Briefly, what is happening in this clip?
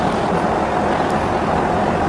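Steady, even rumble of distant engines, with a faint high hum that comes and goes.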